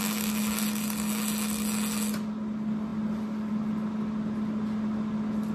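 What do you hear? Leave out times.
Electric arc welding on a steel trailer axle.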